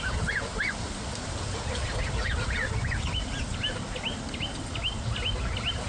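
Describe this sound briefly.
Young domestic geese giving high, short peeping calls.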